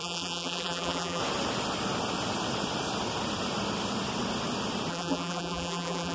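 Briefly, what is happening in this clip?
Garden water feature: water pouring over a rock ledge into a pool, a steady rushing splash.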